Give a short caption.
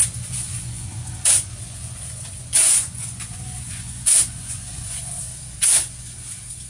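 Metal shovel blade scraping across a cement floor as a heap of wet, dark material is shovelled and turned.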